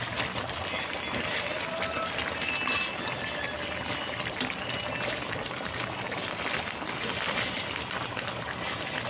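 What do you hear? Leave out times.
Coconut-milk vegetable and fish stew simmering in a wok: a steady bubbling hiss with scattered small clicks and pops.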